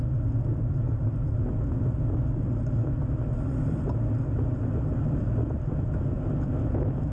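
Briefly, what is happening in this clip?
Loud, steady wind buffeting on a bike-mounted camera's microphone, with the rumble of road-bike tyres on asphalt, during a group road race at about 20 mph.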